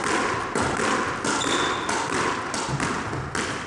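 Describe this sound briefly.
Squash ball volleyed repeatedly against the front wall in a straight-volley drill.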